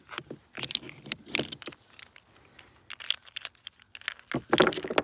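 Freshly cast aluminum ingots clinking and clattering as they are handled: irregular sharp metallic clinks, with a louder cluster near the end.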